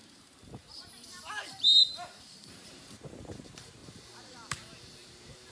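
A volleyball struck by hand during a rally: sharp slaps about a second in and again near five seconds. A loud shout cuts in around two seconds, with other voices in the background.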